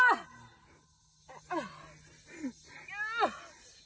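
A child's voice: a loud held shriek that breaks off just after the start, then three or four short cries that slide down in pitch, the last and loudest a little past three seconds in.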